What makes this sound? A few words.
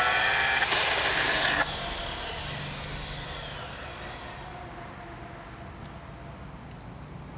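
grinder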